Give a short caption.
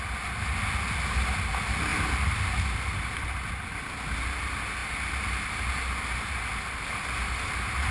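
Wind rushing over an action camera's microphone on a moving Honda Transalp motorcycle, over the low rumble of its V-twin engine.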